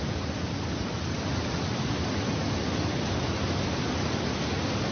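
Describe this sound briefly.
Steady rush of water from a large waterfall.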